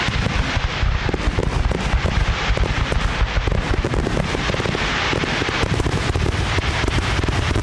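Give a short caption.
Aerial fireworks display: a rapid, continuous barrage of shell bursts with crackling.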